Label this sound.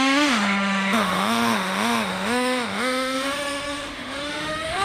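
nitro RC car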